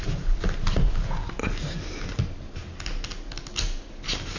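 A run of light, irregular clicks and taps, a few per second.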